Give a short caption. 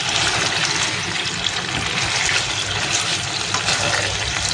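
Chicken wings sizzling steadily in hot oil in a nonstick frying pan, with a few sharp taps as wooden chopsticks turn them against the pan.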